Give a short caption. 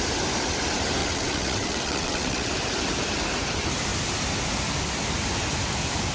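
Flood water rushing through the open spillway gates of the Musi Project dam and churning in the river below: a loud, steady, even rush of water.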